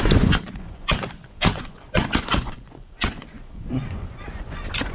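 A rapid string of shotgun shots fired at incoming geese, about seven sharp cracks in three seconds, some in quick pairs, with a weaker one near the end. It opens over a loud rushing noise.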